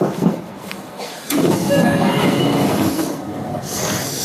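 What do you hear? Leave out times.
Seibu 9000 series electric train: two sharp clicks.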